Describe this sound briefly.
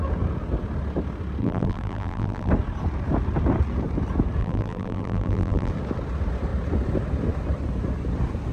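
Wind buffeting the microphone.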